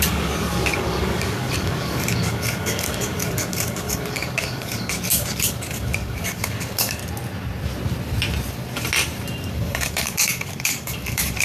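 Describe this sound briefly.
Scissors snipping and trimming the rims of cut-off amber plastic medicine-bottle tops: many sharp, irregular clicks and snips over a steady low background noise.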